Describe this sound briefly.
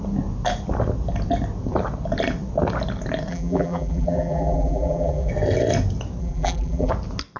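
Close-up chewing and crunching of fried chicken: irregular short crunches and mouth clicks over a low steady hum.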